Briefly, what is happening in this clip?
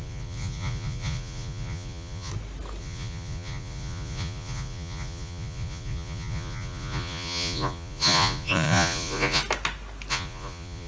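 Clicks and knocks of tools and small parts being handled and set down on a workbench during soldering work on a drill's circuit board.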